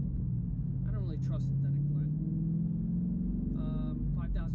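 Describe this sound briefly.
Car engine and road noise heard inside the cabin while driving: a steady low drone whose pitch rises and falls a little, with a man talking over it in stretches.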